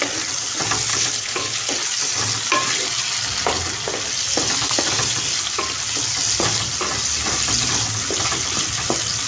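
Sliced onions sizzling in hot oil in a kadai, with a spatula stirring and scraping against the pan in short, irregular strokes, about one or two a second.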